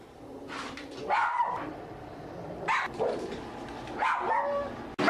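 Dog barking in short bursts about every second and a half while guarding its food bowl, a show of food aggression; the sound gets suddenly louder near the end.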